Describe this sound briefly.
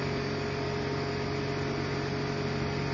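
Steady mechanical hum with a low drone from a missile impact test rig's air cannon equipment as the cannon is readied to fire.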